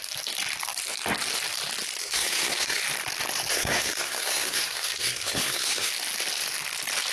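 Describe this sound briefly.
Clear plastic shrink wrap on a DVD case being torn open and peeled off, crinkling continuously, with a few sharp clicks along the way.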